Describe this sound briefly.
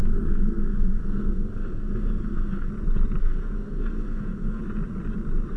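Steady low rumble of wind buffeting the microphone and bicycle tyres rolling on a wet tarmac path, with a few light clicks and rattles from the bike.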